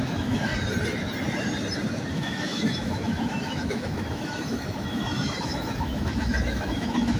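Double-stack intermodal well cars rolling past on steel rails: a steady rumble and clatter of wheels on track, with brief, scattered high-pitched wheel squeals over it.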